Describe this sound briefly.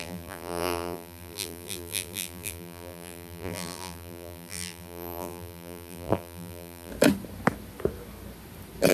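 Small scattered metallic clicks and taps from handling an Abloy Exec disc-detainer lock cylinder.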